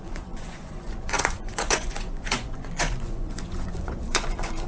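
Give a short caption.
Plastic bubble wrap crinkling and crackling as hands pull and unwrap it, with many irregular sharp crackles.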